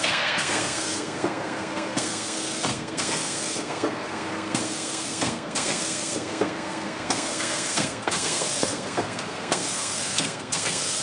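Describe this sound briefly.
Automatic L-sealer shrink-wrapping machine running.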